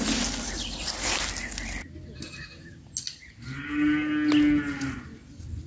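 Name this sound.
cow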